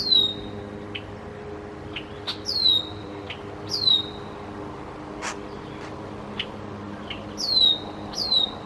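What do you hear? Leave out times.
Red-winged blackbird giving a thin, high, downslurred whistle about twenty times, in irregular bouts: its mobbing alarm at the young bald eagle. Scattered faint clicks sound underneath.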